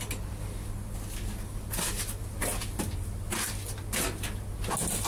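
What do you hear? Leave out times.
Scattered light knocks and clicks of hands working on a washing machine.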